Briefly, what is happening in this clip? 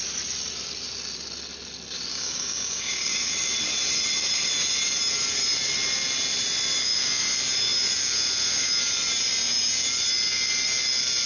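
Angle grinder running against the edge of a car's brake disc, grinding off the raised lip (ridge) that has been scoring grooves into the brake pad.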